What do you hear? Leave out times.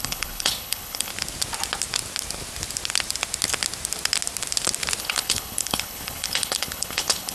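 Small wood fire burning in a fire bowl, crackling with irregular sharp pops and snaps over a faint hiss.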